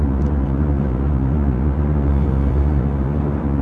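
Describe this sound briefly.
Steady road and engine noise of a car driving, heard inside the cabin.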